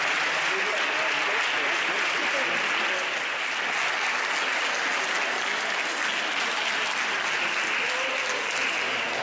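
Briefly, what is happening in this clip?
A crowd applauding steadily and without a break.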